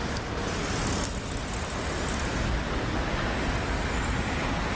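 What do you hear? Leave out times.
Steady city street traffic: a continuous wash of car, truck and bus engines and tyre noise.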